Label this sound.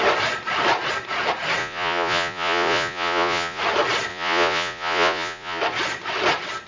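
hand saw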